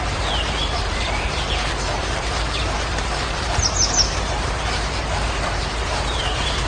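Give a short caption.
Steady rain falling, with birds calling through it.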